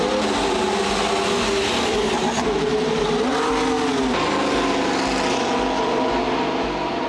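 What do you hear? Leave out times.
Ferrari Formula 1 car's turbocharged V6 engine running hard, its pitch rising and falling with throttle and gear changes.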